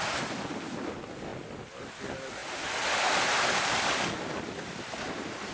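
Water rushing through the start troughs of water slides, mixed with wind buffeting the microphone; the rush swells louder about two and a half seconds in and eases off a second and a half later.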